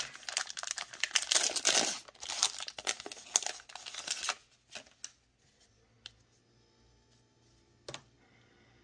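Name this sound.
card pack wrapper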